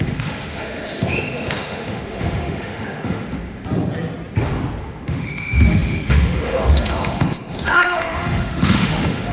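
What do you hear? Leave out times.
Volleyball players' voices in a large gym hall, with sneakers squeaking in short high chirps on the wooden court and a volleyball bouncing and being hit now and then.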